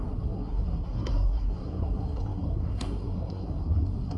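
A metal fork cutting cake on a ceramic plate, with a few light clicks of the fork against the plate, over a steady low rumble.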